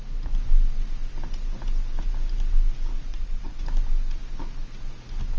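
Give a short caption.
Irregular light clicks and taps of a stylus on a drawing tablet as a formula is written out by hand, over a steady low electrical hum.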